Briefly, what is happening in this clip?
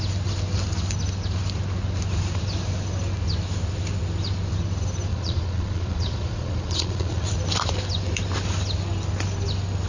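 Outdoor ambience with many faint, short, high chirps of small birds scattered throughout, over a steady low hum.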